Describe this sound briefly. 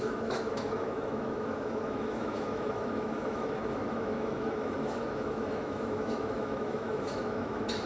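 Steady rushing hum of a commercial gas wok range and its overhead exhaust hood running, with a metal ladle clattering and scraping against a steel wok as food is stir-fried.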